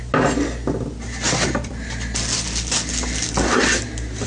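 A small warmer being unpacked from its cardboard box: a sharp knock just after the start, then rustling and scraping of the wrapping and cardboard as it is pulled out.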